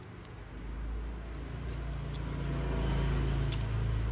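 Low engine rumble of a passing vehicle that swells from about a second in and slowly eases, with a few faint clicks over it.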